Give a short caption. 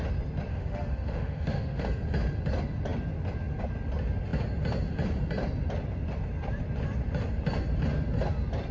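Open-top hopper cars of a freight train rolling past: a steady rumble of steel wheels on the rails, with repeated clicking as the wheels run over the track.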